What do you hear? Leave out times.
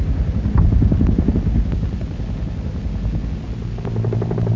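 Bell H-1 (Huey) helicopter in flight: its rotor blades beat in a fast, even rhythm over a low engine drone.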